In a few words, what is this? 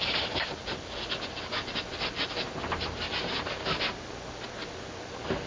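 paintbrush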